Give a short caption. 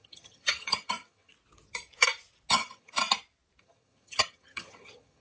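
Metal chopsticks clicking and tapping against ceramic plates, about ten irregular clicks, as two people pick up ramen and momos.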